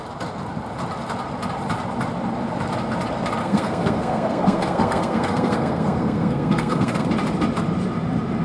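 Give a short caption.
Diesel locomotive hauling passenger coaches passes close by under power.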